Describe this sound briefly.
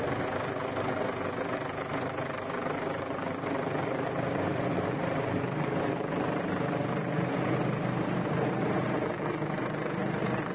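Helicopter flying overhead, its rotor and engine sound loud and steady throughout, with a thin high whine above it.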